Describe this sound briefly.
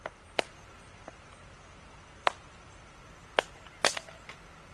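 Small kindling being chopped on the ground with a hand tool.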